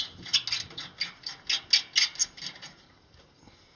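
Ratchet wrench clicking in an even run, about four clicks a second, stopping nearly three seconds in.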